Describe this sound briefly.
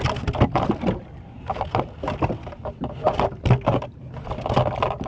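Irregular knocks and rustling noise on a small boat as a trotline with its sinker and foam float is handled and let down over the side to the bottom.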